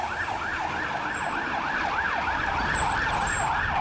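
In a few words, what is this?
siren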